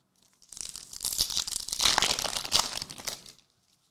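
Foil wrapper of a trading card pack being torn open and crinkled: a dense crackle of about three seconds, starting just under a second in.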